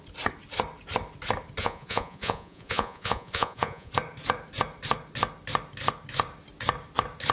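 Kitchen knife thinly slicing white and red onions on a wooden cutting board: a steady rhythm of sharp knocks of the blade on the board, about three cuts a second.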